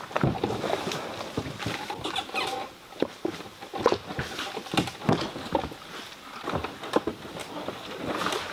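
A canoe being hauled through tall grass and brush, with footsteps, rustling and uneven scrapes and knocks of the hull.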